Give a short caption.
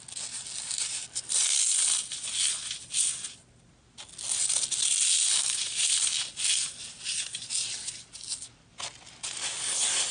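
Dry floral foam crushed and crumbled between the fingers: gritty crunching and crackling in irregular bursts.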